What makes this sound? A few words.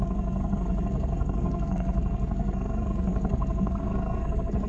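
outboard motor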